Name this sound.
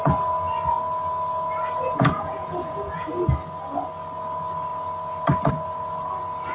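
clicks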